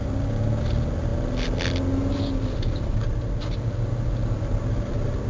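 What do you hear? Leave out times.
Car engine and tyre noise heard from inside the cabin while driving: a steady low drone with engine tones that rise and fall gently.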